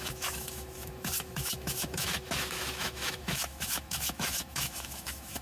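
A deck of bird oracle cards being shuffled by hand: a quick, irregular run of soft card flicks and snaps.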